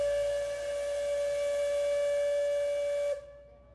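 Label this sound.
steam whistle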